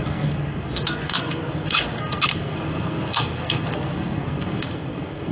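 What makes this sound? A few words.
ignition coil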